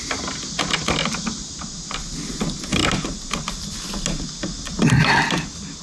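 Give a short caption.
Pliers clicking and scraping on bare copper ground wire as it is bent and folded back on itself, with scattered small ticks and a few louder knocks.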